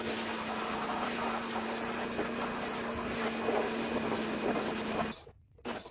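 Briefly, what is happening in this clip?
Electric pressure washer running: a steady motor-and-pump hum under the hiss of the water jet spraying plastic truck door panels.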